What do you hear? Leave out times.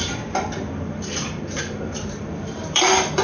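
Stainless-steel kitchen utensils clinking: a spoon and steel bowl handled.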